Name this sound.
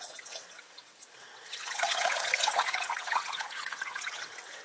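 water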